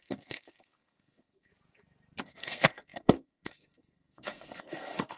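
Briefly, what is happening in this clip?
Sealed trading-card boxes being handled and their wrapping crinkled and torn. The sound comes as irregular bursts of rustling, tearing and small knocks, with short pauses between them.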